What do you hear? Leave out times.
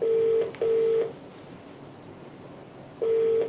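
Australian telephone ringback tone over a desk phone's speaker.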